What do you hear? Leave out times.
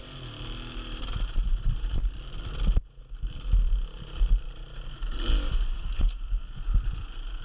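Dirt bike engines revving in uneven bursts, rising and falling in pitch, as the bikes climb a rocky stream bed, with clatter and scraping from rocks and splashing.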